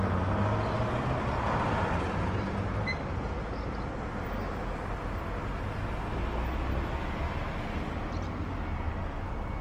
Berlin: Vermessungspunkt Maybachufer / Bürknerstraße - Klangvermessung Kreuzkölln ::: 10.08.2011 ::: 10:51